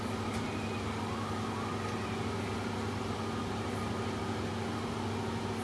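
Steady low motor hum of a kitchen fan, over the hiss of vegetables frying in a pan.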